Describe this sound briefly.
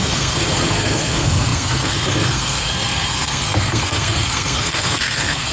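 A low steady hum.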